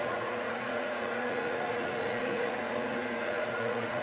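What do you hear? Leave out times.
Komatsu hydraulic excavator's diesel engine running steadily.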